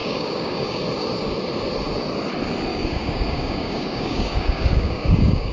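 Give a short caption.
Backpacking gas canister stove burning steadily as it heats a pot of water toward the boil.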